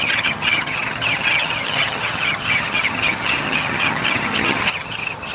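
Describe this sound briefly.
Downy woodpecker nestlings begging: a continuous, rapid, high chirping that keeps up without a break.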